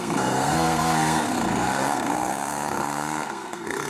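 Small youth dirt bike engine revved hard, its pitch dropping and climbing again several times as the throttle is worked.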